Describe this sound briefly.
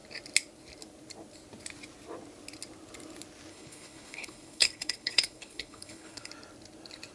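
Scattered light clicks, taps and scrapes of a plastic Wi-Fi antenna housing and its cables being handled while the cables are threaded through its grooves, over a steady low hum.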